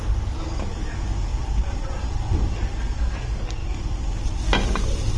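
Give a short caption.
Raw peanuts being stirred with a wooden spatula in a non-stick pan on high heat, the nuts rattling and scraping with a light sizzle as the water on them dries off.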